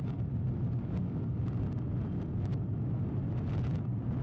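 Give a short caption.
Loud low rumble with crackling from high-rise apartment towers collapsing in a demolition implosion, played backwards.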